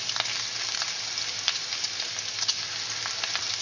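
Diced bacon, garlic and hot peppers sizzling in butter in a frying pan: a steady hiss dotted with frequent small crackles and pops as the bacon starts to brown.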